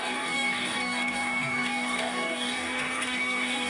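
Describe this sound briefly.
Caterpillar 304E mini excavator running at a steady engine speed as its bucket and boom are worked: an even engine drone with a steady high whine over it.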